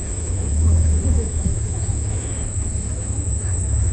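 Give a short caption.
Night-time crickets calling as one continuous high-pitched trill, over a faint low hum.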